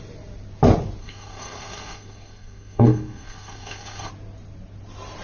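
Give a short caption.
Steel plastering trowel working wet base-coat plaster on a wall.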